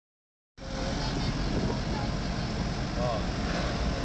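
Steady vehicle noise inside a moving passenger vehicle, with the engine and running gear loudest at the low end, starting suddenly a little under a second in. Faint passenger voices are heard over it.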